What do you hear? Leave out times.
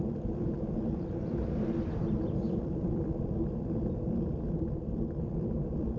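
Wind buffeting the microphone of a bicycle-mounted action camera on a fast road-bike descent, with tyre noise on the asphalt: a steady loud low rumble.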